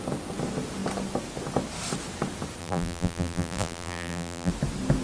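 A ballpoint pen writing on small paper notes on a table: soft scratching with scattered light tapping clicks, and a brief paper rustle about two seconds in.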